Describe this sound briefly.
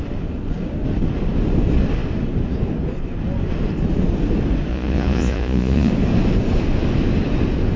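Airflow buffeting the camera microphone in flight under a tandem paraglider.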